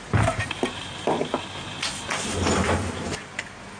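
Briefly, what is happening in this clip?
Handling noise: a rusty metal car heater blower is turned over and set down on a wooden workbench, giving a series of irregular knocks and clunks.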